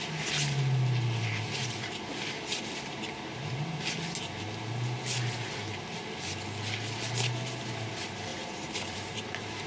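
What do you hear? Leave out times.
Magic: The Gathering cards being flicked through by hand, each card slid off the front of the deck: a steady run of light card clicks and snaps.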